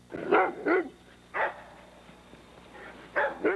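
A dog barking: about six short barks in two groups, three in the first second and a half and three more near the end.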